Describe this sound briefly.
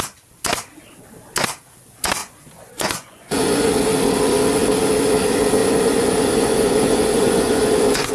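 Pneumatic brad nailer driving nails into pine boards.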